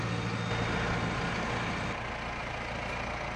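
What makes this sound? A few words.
tractor engine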